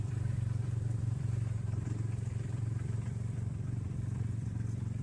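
A small vehicle engine idling steadily: an even, low hum with no revving.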